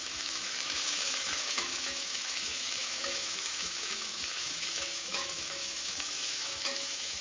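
Onions, green chillies and mint leaves sizzling in hot ghee in a stainless steel pressure cooker, a steady frying hiss, while a spatula stirs them with a few brief scrapes and knocks against the pot.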